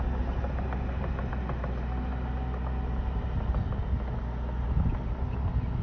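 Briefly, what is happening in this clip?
Diesel engine of earthmoving machinery running steadily under load, with a deep hum and a few faint knocks.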